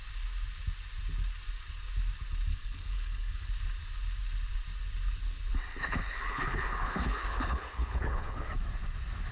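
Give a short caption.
Water from a small winter waterfall spilling over a dam wall into a pool, a steady rushing hiss, with an uneven low rumble underneath.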